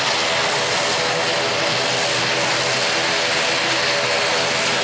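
An ATR twin-turboprop airliner's engines and propellers running loud and steady as it taxis: a constant roar with a steady hum of propeller tones that does not rise or fall.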